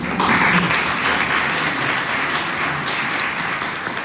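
A roomful of people applauding, starting just after the beginning and holding steady, easing a little toward the end.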